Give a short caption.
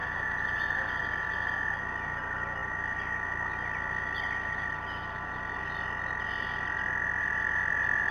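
Distant frog chorus: many frogs calling together as one steady, unbroken high-pitched trilling that swells and fades slightly.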